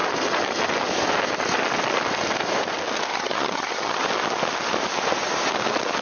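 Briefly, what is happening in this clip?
Wind rushing over the microphone of a camera on a moving BMW GS adventure motorcycle, with its parallel-twin engine running under the wind noise.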